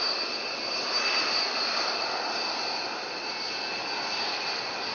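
Jet engines of a B-1B Lancer bomber running steadily as the aircraft rolls along the ground: a continuous rush of jet noise with a steady high whine above it.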